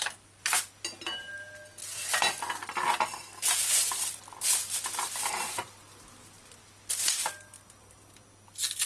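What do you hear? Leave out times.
Green banana skins being pried and torn off by hand in strips: a string of short, irregular tearing and rustling noises with a few sharp clicks and knocks, over a faint steady low hum.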